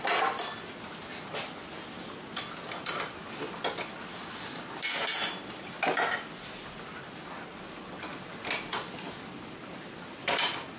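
A combination wrench clinking against the bolt of a mower-deck gauge wheel and a bench vise as the nut is worked off by hand: a dozen or so sharp metallic clinks spread through, some ringing briefly.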